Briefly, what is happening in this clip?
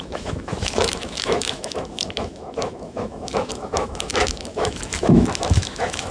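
A pitbull-mix dog chewing and gnawing on a plush duck squeaker toy close to the microphone, an irregular run of crackling, crunching and tearing sounds.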